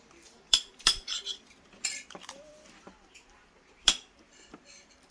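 Metal spoons clinking against ceramic plates and bowls: a few sharp clinks, the loudest about a second in and again about four seconds in.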